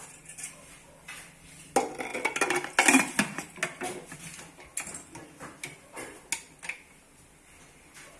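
Aluminium pressure cooker being closed: metal clinks and knocks as the lid goes on and is twisted shut against the pot, a dense clatter about one and a half to three and a half seconds in, then a few lighter clicks.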